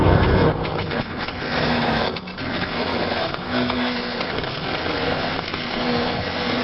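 Giant XTC carbon-fiber hardtail frame crunching and splintering as an excavator's steel crawler track rolls over and crushes it.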